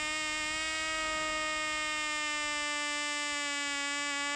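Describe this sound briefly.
Small model airplane engine on a sailplane's pylon power pod, running steadily at high revs with a buzzing whine whose pitch wavers slightly.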